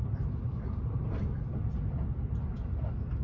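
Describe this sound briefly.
Running noise of a Kintetsu 80000 series "Hinotori" limited-express train at speed, heard inside the passenger cabin: a steady low rumble with scattered short clicks from the wheels on the rails.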